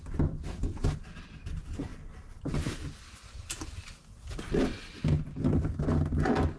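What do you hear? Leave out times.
Irregular clicks, knocks and thunks of hand work on plastic body-panel fasteners: push pins being pulled and clips fitted into the panel behind the seats of a side-by-side.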